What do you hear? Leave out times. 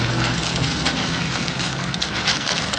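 Dry sand-cement chunks crumbling in the hands, the gritty powder and grains spilling onto a heap in a pan: a steady crackly sifting with many small ticks.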